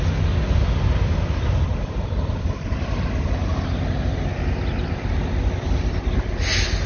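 Steady low rumble of diesel semi-truck engines around a truck stop lot, with a short hiss near the end.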